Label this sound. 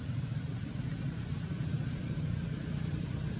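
vehicle engine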